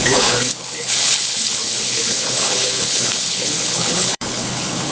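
Sausage sizzling on a hot cooking stone, a steady hiss. The sound cuts out for an instant about four seconds in.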